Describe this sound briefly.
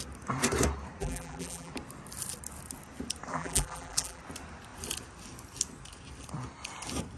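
Plastic trim-removal tool prying at a stick-on chrome fender vent held on with double-sided tape: scattered knocks and clicks, with short harsh scraping and creaking as the tool works behind the stubborn vent.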